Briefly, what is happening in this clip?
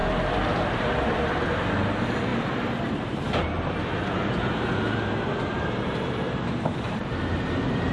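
Heavy diesel trucks pulling away and passing, among them a Scania 620 V8 livestock truck, with engines revving up through the gears over steady road traffic noise.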